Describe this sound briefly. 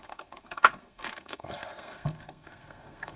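Hard plastic action figure handled in the hands, giving scattered clicks and taps of plastic parts.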